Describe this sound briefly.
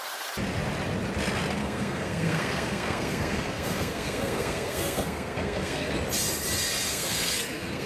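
Freight cars rolling past close by, steel wheels rumbling and clacking over the rail.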